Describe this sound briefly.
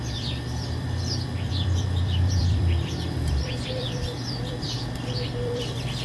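Small birds chirping again and again over a steady low hum.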